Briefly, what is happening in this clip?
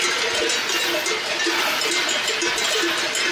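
Cowbells on a grazing herd of cattle, clanking at an uneven pace, several bells at different pitches ringing over one another.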